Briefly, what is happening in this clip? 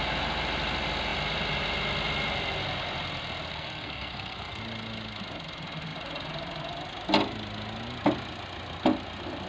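Massey Ferguson tractor's diesel engine running while its tipping trolley dumps a load of soil.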